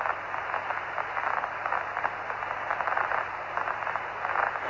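Radio static on the Apollo 11 voice-loop recording between transmissions: a steady, muffled hiss with fine crackling and a low hum underneath.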